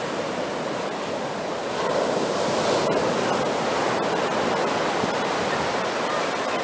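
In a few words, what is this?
ocean surf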